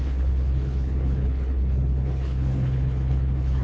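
Sailing catamaran's engine running steadily while motoring under way: a loud, steady low hum.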